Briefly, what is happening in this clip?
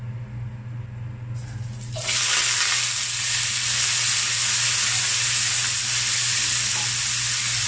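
A steady low hum with a few faint ticks while cooking oil heats in an empty nonstick wok.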